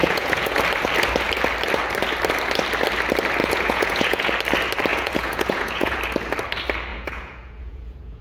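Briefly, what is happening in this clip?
Audience applauding, a dense patter of many hands clapping.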